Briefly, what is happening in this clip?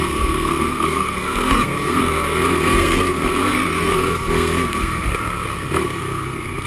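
Honda TRX450R quad's single-cylinder four-stroke engine running hard, its revs rising and falling continually under racing throttle, with rattling and scraping from the machine over rough ground.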